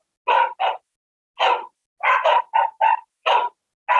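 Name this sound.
dog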